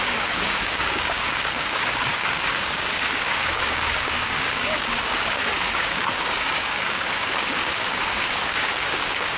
Fontaine Place de la réunion - Paris
Mise en service de la fontaine - octobre 2010
Paul-Eugène Lequeux (architecte) 1858
Albert-Ernest Carrier-Belleuse (sculpteur)
Cataloguée dans "les fontaines disparues de Paris"
Paris, France, October 2010